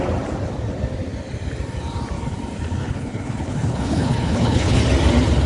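Road traffic on a city street: a steady low rumble of vehicle engines and tyres, swelling as a vehicle passes close about four and a half seconds in.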